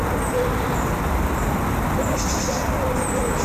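Outdoor ambience: a steady low background hiss and rumble with faint high bird chirps, a few single notes and then a short cluster of trilled chirps about two seconds in.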